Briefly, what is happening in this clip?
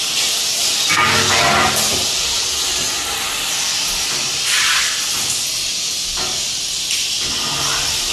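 Handheld shower head spraying a steady hiss of water against the glass and tile walls of a shower, rinsing them, with a few brief louder splashes.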